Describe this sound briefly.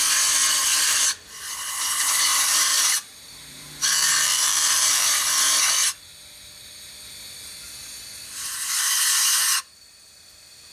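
Bench grinder's abrasive disc grinding the spiral teeth of a steel pinion gear held against it by hand.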